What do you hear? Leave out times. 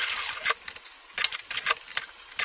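Electric sewing machine stitching a seam in several short runs, its motor whine rising and falling with each run, with brief pauses and small clicks in between.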